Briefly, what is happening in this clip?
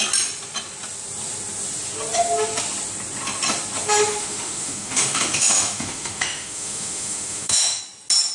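Metal clinks and clanks of a concrete core drill rig's stand and anchor bolt being fitted and tightened against the wall.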